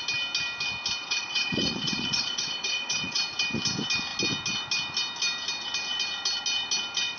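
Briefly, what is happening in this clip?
Mechanical level-crossing bells ringing in a steady, rapid rhythm, the crossing's warning that a train is approaching.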